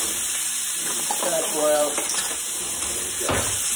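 Sliced peppers and onions sizzling steadily in hot oil in a stainless-steel sauté pan as they are stirred. A single sharp clack of the stirring utensil against the pan comes about three and a half seconds in.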